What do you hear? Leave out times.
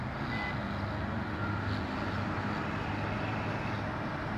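Steady road traffic noise from busy streets.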